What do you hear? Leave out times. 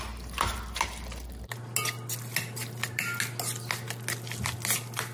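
Metal spoon clinking and scraping against an enameled cast-iron pot while stirring a thick mix of browned sausage and cream cheese.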